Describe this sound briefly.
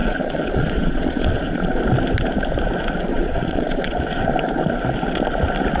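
Underwater sound picked up by a camera in the sea.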